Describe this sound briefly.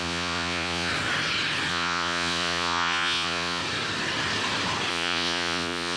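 Boeing 747SP taxiing, its four jet engines running with a loud, steady roar.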